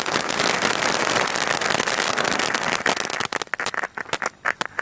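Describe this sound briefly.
Firework ground fountains (volcanoes) burning with a dense, loud hiss and crackle of sparks.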